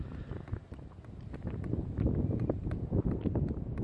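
Sliotar bouncing on the boss of a hurley, a run of light taps about three a second, over wind rumbling on the microphone.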